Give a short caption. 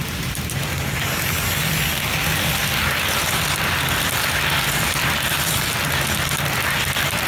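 HO-scale model freight train rolling along the track, its wheels giving a crackly, clicking rattle over the rails.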